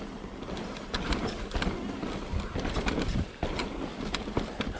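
Mountain bike riding over slickrock and rocky dirt trail: a rough rolling rumble of tyres on rock with many quick clicks and rattles from the bike, louder from about a second in.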